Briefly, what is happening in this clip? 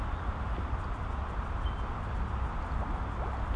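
Wind buffeting the microphone, a steady low rumble.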